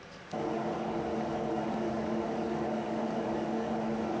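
Wall-mounted Glow-worm gas boiler running, a steady hum with a rushing hiss that starts suddenly about half a second in.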